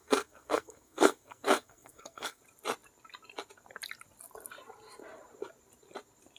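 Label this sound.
chewing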